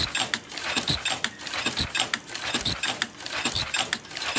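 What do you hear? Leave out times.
Senfeng FLK120 automatic face mask making machine running, its pneumatic cylinders and ear-loop attaching station clacking in a fast, even rhythm over a faint steady hum.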